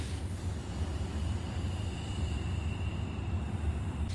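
Diesel train running with a steady low engine rumble. A hiss of air cuts off about half a second in, and a thin, steady, high-pitched wheel squeal holds through the middle.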